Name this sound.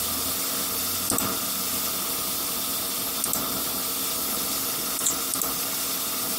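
computer mouse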